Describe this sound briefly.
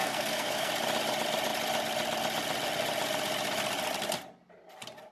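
Multi-needle embroidery machine stitching at speed.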